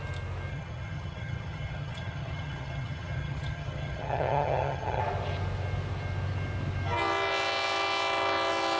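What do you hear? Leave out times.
Diesel locomotive engines droning as a train approaches, with three horn blasts.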